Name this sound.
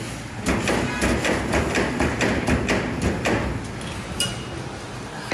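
hammer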